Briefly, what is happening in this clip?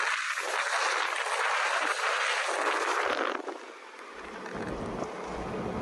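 Wind and road noise in a moving car.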